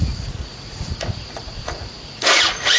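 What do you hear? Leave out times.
A handheld power drill runs in several short bursts, its pitch rising as it spins up, with crickets chirring steadily in the background.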